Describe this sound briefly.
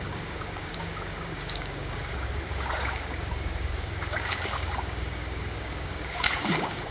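Stream water trickling and flowing steadily, with a few sharp clicks and knocks.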